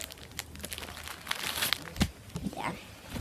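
Paper tissue being pulled out and crumpled: faint crinkling and rustling with many small clicks, busiest about one and a half seconds in.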